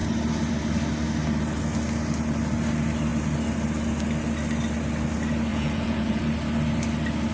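A steady low machine hum, with an omelette frying in oil in a small pan, faintly sizzling.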